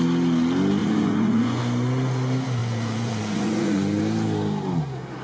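Lada Niva's engine held at high revs while the 4x4 churns through deep mud, its pitch wavering as the wheels grip and slip, then falling away about four and a half seconds in as the driver lifts off.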